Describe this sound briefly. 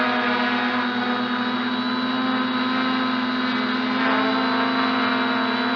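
MJX Bugs 2W quadcopter's brushless motors and propellers whining steadily in flight, heard close up from a camera mounted beneath it.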